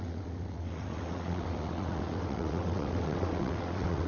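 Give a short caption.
Small waves breaking and washing up a sandy beach, with steady wind rumble on the microphone.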